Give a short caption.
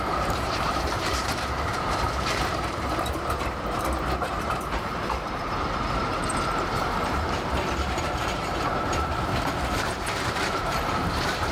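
Electric city trams passing through a busy street intersection, their steel wheels rumbling and knocking over the rail joints, with road traffic alongside.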